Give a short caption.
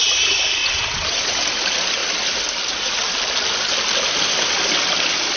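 Small stream running steadily over rocks and under a skin of ice.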